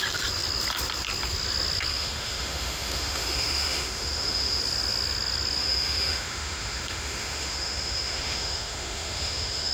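Insects trilling in one steady high-pitched note that breaks off briefly a few times, over a low steady rumble, with a few faint clicks in the first couple of seconds.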